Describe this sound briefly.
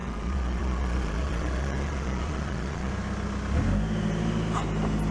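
2008 Case 580 Super M Series 3 backhoe's Fiat four-cylinder turbo diesel running while the loader and backhoe arms are worked.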